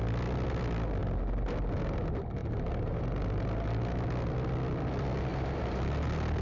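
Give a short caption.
ATV engine running steadily under load while its steel plow blade scrapes snow and slush off a driveway, with wind noise on the microphone.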